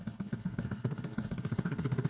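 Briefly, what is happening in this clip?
Honda Vario scooter's single-cylinder four-stroke engine running through an aftermarket stainless NLK cone hi-mount exhaust.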